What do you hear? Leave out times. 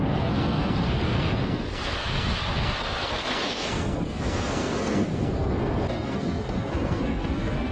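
Wind rushing hard over a moving camera's microphone while riding fast down a groomed slope, with the hiss and scrape of snowboard edges carving the snow swelling and fading through the turns.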